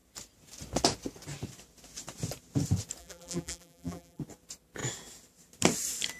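A dog sniffing and snuffling close to a carpet while hunting for a treat: short, irregular sniffs and small rustles, with a longer, louder snuffle about five and a half seconds in.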